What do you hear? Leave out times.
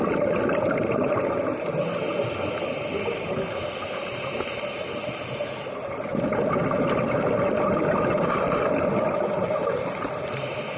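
Scuba diver breathing through a regulator underwater.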